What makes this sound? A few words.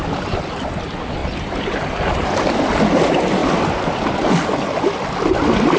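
waves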